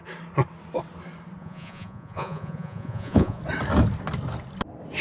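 Knocks and handling noises against a small fishing boat as a large rainbow trout is leaned over the side to be released, over a faint steady hum, with a short hiss near the end.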